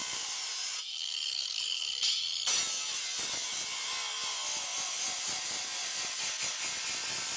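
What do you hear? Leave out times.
Ryobi angle grinder with a cutoff disc cutting through a sheet-metal exhaust heat shield: a loud, steady grinding hiss.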